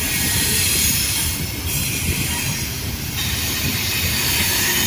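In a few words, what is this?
freight train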